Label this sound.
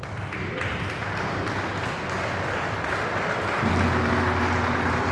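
applause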